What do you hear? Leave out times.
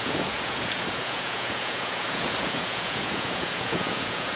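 Steady wind noise on the camcorder microphone, with a faint low hum underneath.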